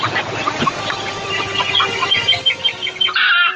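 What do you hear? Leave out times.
Chickens clucking.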